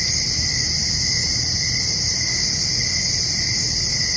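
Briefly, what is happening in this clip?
Crickets and other night insects trilling in a steady, fast-pulsing chorus.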